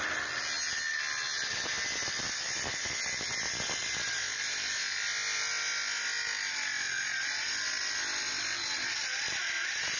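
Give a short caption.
Corded circular saw ripping along the length of a wooden board.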